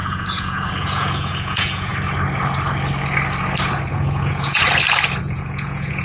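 Mostly near silence, then about five seconds in a brief splash and spatter of water as a small hooked fish is jerked out of the pond on a rod and line. Two faint clicks come before it.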